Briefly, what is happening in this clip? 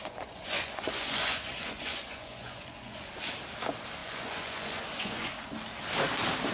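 Rustling of a barber's cape being taken off, in several short noisy bursts with small handling clicks between them.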